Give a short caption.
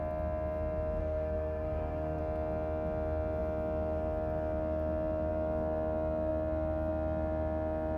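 Airliner cabin noise during descent: the jet engines drone steadily, several steady tones over a low rumble.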